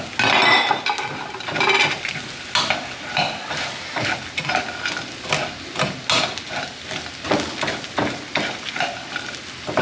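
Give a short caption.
Spatula stirring and scraping a dry mix of bacon, croutons and stuffing in a skillet.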